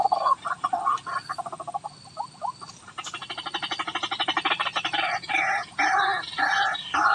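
White-breasted waterhen (ruak-ruak) calling: a run of harsh croaking notes, then a fast rattling stretch of about ten pulses a second, then loud repeated croaks at about two a second.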